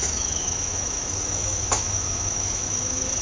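A steady high-pitched whine over a low hum, with one faint click a little past halfway.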